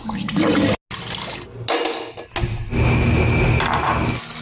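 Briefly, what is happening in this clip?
Kitchen handling sounds in short cuts: metal clinks of a stainless steel wok and bowls, with water sloshing and pouring.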